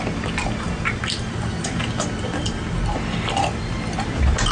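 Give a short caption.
A person chewing food close to the microphone.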